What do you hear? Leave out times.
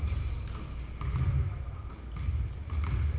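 Basketballs bouncing on a hardwood gym floor at an uneven rhythm, with sneakers giving short high squeaks on the court between the bounces, echoing in a large gym.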